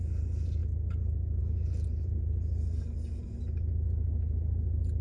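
Steady low rumble of a car engine idling, heard from inside the cabin, with faint chewing.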